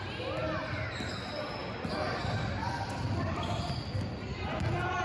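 Basketball bouncing on a gym floor in a series of low thuds, echoing in a large hall, with voices in the background. There is a sharp knock about four and a half seconds in, and a shout of "Go" at the end.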